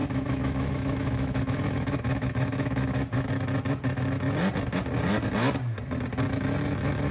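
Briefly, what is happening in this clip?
Turbocharged Mazda RX-7 engine running loud and steady, with a few short throttle revs.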